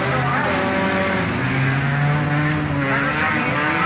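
Engines of several junk race cars running hard as they race past, their pitch rising and falling as they rev, mostly in the last second or so.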